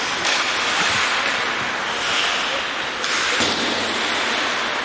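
Steady rushing noise of an ice hockey rink during play, as skates scrape and carve the ice. Two brief, sharper sounds come about half a second in and just after three seconds.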